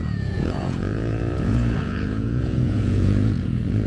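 Motocross dirt bike engine revving, its pitch climbing and dropping again and again as the rider works the throttle, with people talking over it.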